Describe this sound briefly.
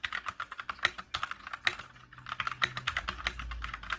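Fast typing on a MageGee Star100 mechanical keyboard with Jixian red linear switches, the quiet kind: a rapid, continuous patter of key presses.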